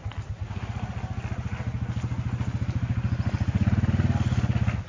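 Small engine running with a rapid, even putter, growing louder over a few seconds and then dropping off abruptly about five seconds in.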